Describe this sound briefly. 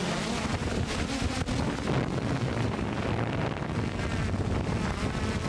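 Hubsan X4 Pro quadcopter's motors and propellers whirring, heard through the drone's own onboard camera, with wind rushing on its microphone.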